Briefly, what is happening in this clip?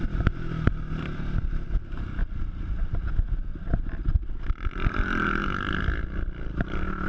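Yamaha dirt bike's engine running under throttle on a rough dirt trail, its note swelling and easing with the throttle, heard close up from a camera mounted on the bike. Frequent short knocks, rattles and buffeting from the bike bouncing over the ground.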